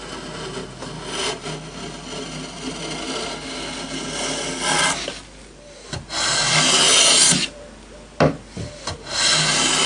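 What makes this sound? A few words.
hand plane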